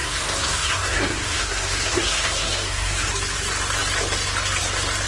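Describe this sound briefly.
Tap water running in a steady stream into a plastic bottle held under the tap and splashing into a plastic basin, with a steady low hum underneath.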